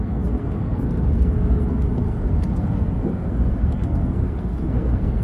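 A large flock of feral rock pigeons cooing over a steady low rumble.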